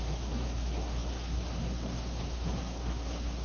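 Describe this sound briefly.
Jonsen SGP1000 wide-belt and planetary abrasive barrel deburring machine running steadily: a constant hissing machine noise over a low hum.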